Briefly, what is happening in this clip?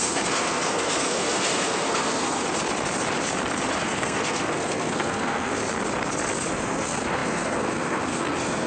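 Running noise of a passenger train heard from an open coach window: wheels on the rails and rushing air, steady and loud.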